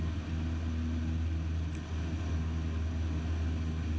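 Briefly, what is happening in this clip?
Light single-engine piston aircraft's engine and propeller droning steadily at constant power, heard from inside the cockpit.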